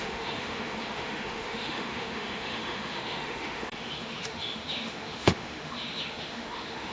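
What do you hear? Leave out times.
Steady outdoor background hiss with many small bird chirps throughout, and a few sharp clicks.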